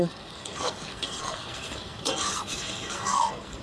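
Spatula stirring mushrooms frying in spiced oil in a metal karahi: a steady sizzle with scraping against the pan, and one sharp click a little over two seconds in.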